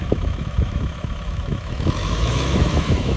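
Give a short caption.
Kubota M6040 tractor's four-cylinder diesel engine running hard under load as the tractor labours, stuck in deep sand.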